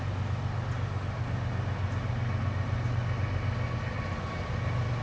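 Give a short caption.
Diesel freight locomotive approaching at the head of an empty autorack train: a low, steady engine drone that grows gradually louder.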